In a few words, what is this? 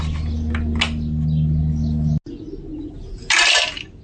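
toy cement mixer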